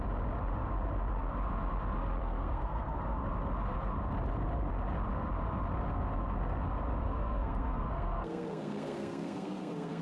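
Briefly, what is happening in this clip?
Onboard sound of a 410 sprint car's V8 engine running hard at race pace around a dirt oval, loud and continuous.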